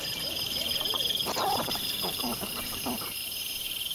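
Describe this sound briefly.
Night chorus of calling insects and frogs.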